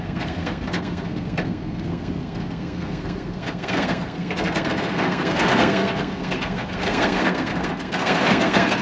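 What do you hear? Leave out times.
Rain and wind with road traffic, a steady low hum underneath.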